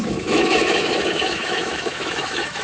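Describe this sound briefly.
Two toilet flushes.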